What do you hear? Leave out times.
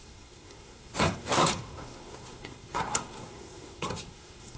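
A screwdriver driving screws into a sheet-metal access cover on the back of a cooker, with the panel handled against the cooker's metal frame: scattered metallic clicks, scrapes and knocks.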